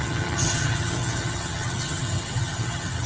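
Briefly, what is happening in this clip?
Steady machinery noise on an airfield flight line, changing abruptly at each cut.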